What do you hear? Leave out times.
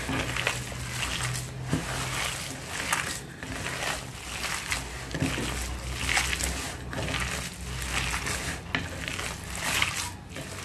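Hands squishing and kneading raw minced meat mixed with chopped onion, spices and cornflour in a bowl.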